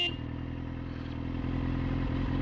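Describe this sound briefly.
Sportbike engine idling.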